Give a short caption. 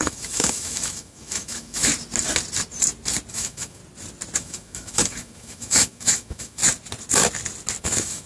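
High-heeled ankle boot crushing cherry tomatoes against paving slabs: an irregular run of short crackles and gritty scrapes as the sole presses and grinds the fruit.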